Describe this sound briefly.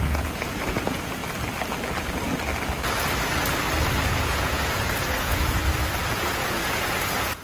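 Steady heavy rain falling as an even hiss.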